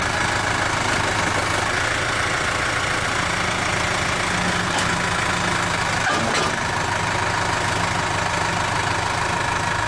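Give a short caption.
Engine of the MOLE tree transplanter running steadily.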